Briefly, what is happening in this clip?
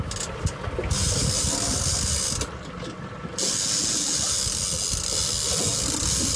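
Steady wind and water noise on a small boat at sea: a hiss with uneven low buffeting rumble on the microphone.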